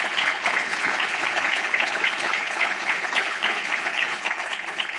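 Audience applauding, many hands clapping at an even rate, cutting off suddenly at the end.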